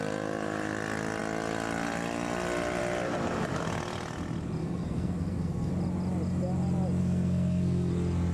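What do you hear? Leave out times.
Vintage two-stroke Vespa scooter engines pulling up a steep hill under load.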